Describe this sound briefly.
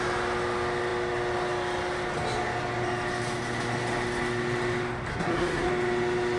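Electric garage door opener running steadily as it closes the overhead door.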